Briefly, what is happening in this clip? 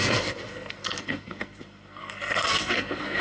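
Freezer frost crunching as it is scraped with a spoon and eaten: irregular clusters of sharp, gritty crunches.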